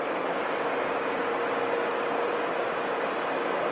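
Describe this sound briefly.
Steady machinery noise on an offshore drilling rig floor.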